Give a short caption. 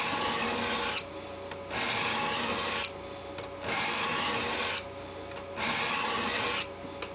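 Folding-knife blade drawn across the 400 face of a four-sided diamond sharpening block.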